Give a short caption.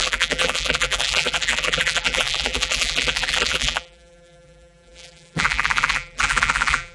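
Typing on an NK65 Milkshake Edition mechanical keyboard (aluminium plate, plastic case) with lubed and filmed NK Silk Yellow linear switches and Cherry PBT keycaps, on a deskmat.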